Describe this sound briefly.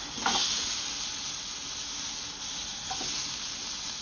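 Food sizzling in a small rectangular frying pan over a gas burner, a steady hiss with scattered sharp ticks and taps.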